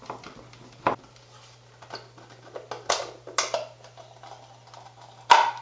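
Scattered clicks and knocks from the casing of a small Bluetooth speaker being handled and taken apart, with the loudest knock about five and a half seconds in. A steady low hum runs underneath.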